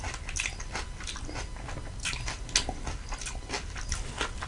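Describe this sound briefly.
Close-miked chewing of a leafy green salad, with steady rhythmic crunching and wet mouth sounds.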